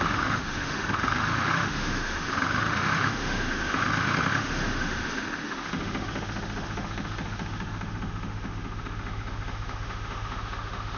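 Ford 3000 tractor's three-cylinder diesel engine revved up four times in short bursts about a second apart, then settling to a steady idle about halfway through. Its injection pump is tuned with advanced timing.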